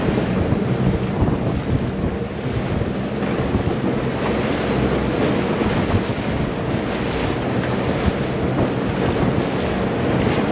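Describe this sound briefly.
Wind buffeting the microphone over the rush and splash of choppy lake water, with a steady motorboat engine hum underneath.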